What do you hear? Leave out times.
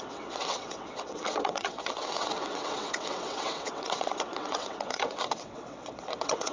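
Plastic feed buckets and their wire bail handles being handled on a hanging scale hook.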